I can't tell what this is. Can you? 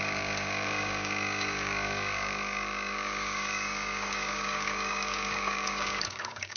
Sound effects > Other mechanisms, engines, machines
coffee machine
CoffeMachine and some coffe from machninecoffe Recorded that sound by myself with Recorder H1 Essential / in office